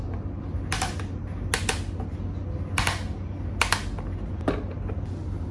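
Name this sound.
toy kitchen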